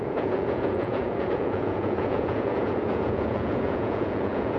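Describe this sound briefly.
Container freight train wagons rolling over a railway bridge, wheels clattering over the rail joints.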